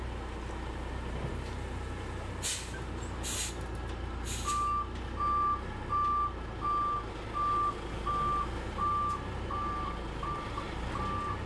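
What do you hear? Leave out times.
Heavy dump truck's diesel engine running as it maneuvers.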